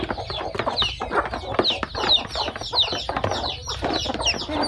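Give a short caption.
Chicks peeping constantly in short, high, downward-sliding chirps, with a hen clucking lower beneath them and a few sharp clicks.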